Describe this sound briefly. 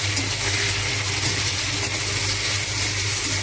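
Diced potatoes, capsicum and tomatoes sizzling in hot oil in a steel kadai while a spatula stirs them, a steady hiss with a faint scrape of the spatula on the pan, over a steady low hum.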